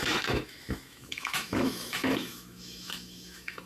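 A few soft crinkles and taps, louder in the first half, as a plastic package is handled and a fork is used to pick the last dried sea grapes out of it.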